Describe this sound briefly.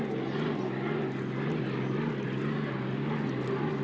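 Unlimited hydroplane racing at speed: a steady engine drone.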